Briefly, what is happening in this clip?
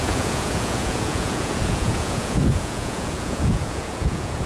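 Strong wind, about 7 m/s, blowing across the camera's built-in microphone.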